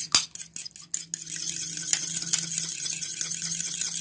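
Metal fork beating yogurt in a ceramic bowl: quick clicks of the tines against the bowl, running into fast steady scraping in the middle, with a sharp clink near the end.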